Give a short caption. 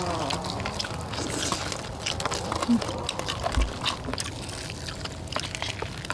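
Crunching and chewing of crispy flour-coated fried chicken legs, with scattered short crackles as the crisp coating is torn by hand and bitten.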